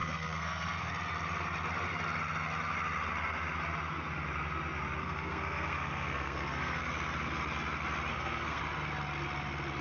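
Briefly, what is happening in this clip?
Farm tractor diesel engines running hard under heavy load, hauling an overloaded sugarcane trolley, so heavy that the tractor's front wheels lift off the ground.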